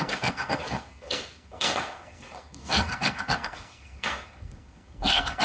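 A coin scraping the latex coating off a scratch-off lottery ticket in a series of short strokes, in clusters with brief pauses, with a louder run of strokes near the end.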